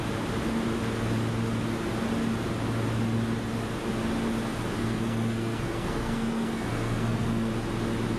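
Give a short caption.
Kawasaki R143 subway car standing in the station with its air conditioning and auxiliary equipment running.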